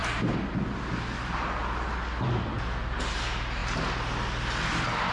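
On-ice ice hockey game sound: skates scraping the ice and a few sharp knocks of sticks and puck, over a steady low hum of the arena.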